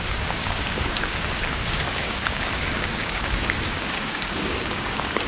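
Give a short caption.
Steady hiss of rain with scattered sharp ticks of drops, heard while cycling along a wet path, over a low rumble from the ride.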